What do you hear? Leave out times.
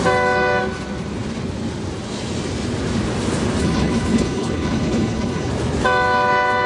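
Diesel freight train running past, its engines and rolling wheels making a steady rumble.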